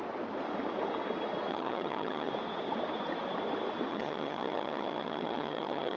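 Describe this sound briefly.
Small stream running over a rock shelf in a steady rush of water.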